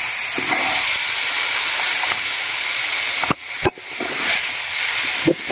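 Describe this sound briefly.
Mashed-potato samosa filling sizzling in a hot oiled metal pan as it is stirred with a spatula, a steady hiss.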